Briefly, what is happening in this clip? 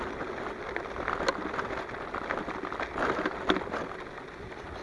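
Electric bike riding fast over a washboard gravel road: tyres crunching on gravel, with dense rattling and jolting of the bike.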